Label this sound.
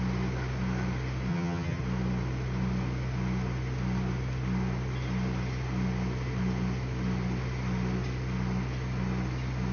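thresher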